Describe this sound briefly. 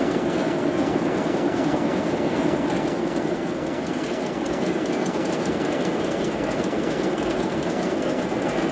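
British Rail Class 08 diesel shunter's English Electric six-cylinder engine running steadily, a dense low hum with a strong steady drone.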